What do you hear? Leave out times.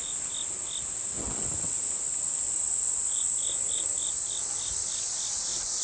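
Chorus of insects.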